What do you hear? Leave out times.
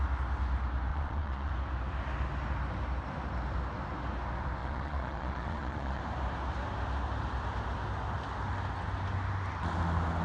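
Steady highway traffic: tyre noise from cars and trucks passing on a multi-lane highway, with the low drone of truck engines underneath.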